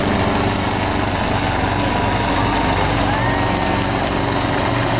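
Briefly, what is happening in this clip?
AgustaWestland HH-139A (AW139) twin-turbine helicopter in slow flight.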